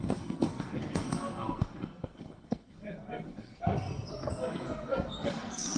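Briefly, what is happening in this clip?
Futsal ball being kicked and bouncing on a sport-tile court, the impacts coming irregularly, with players' voices calling out over the play in a large echoing hall.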